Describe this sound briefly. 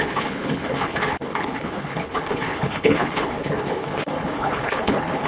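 Stainless pot of water at a rolling boil, bubbling, as dry glass noodles are dropped in and stirred with wooden chopsticks, which tick and click against the noodles and pot.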